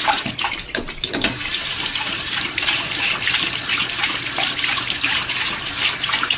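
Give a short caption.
Water running from a sink tap as a loud steady splash and hiss, with a few short breaks.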